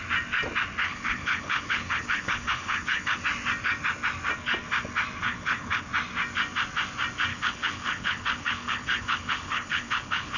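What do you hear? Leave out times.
Steam locomotive exhaust chuffing from a DCC sound decoder.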